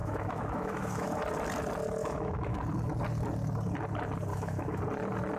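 Motorcycle engine running steadily under riding load, mixed with heavy wind and road noise on the microphone.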